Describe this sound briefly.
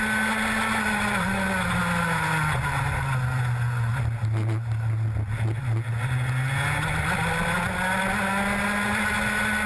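Rotax Max 125cc two-stroke kart engine at racing speed.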